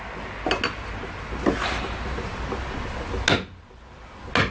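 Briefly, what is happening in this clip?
A round wooden carver's mallet striking a chisel that cuts into cedar wood.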